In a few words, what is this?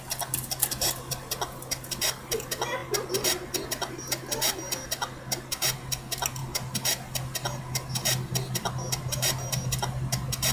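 crackling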